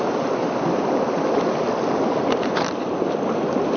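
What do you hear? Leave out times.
Mountain stream rushing over rocks and small cascades: a steady, loud rush of water, with a few brief knocks.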